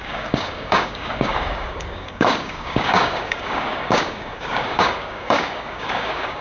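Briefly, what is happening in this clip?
AR-15 rifles firing from the prone line.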